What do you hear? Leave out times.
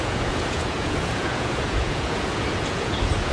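Outdoor ambience: a steady rushing noise.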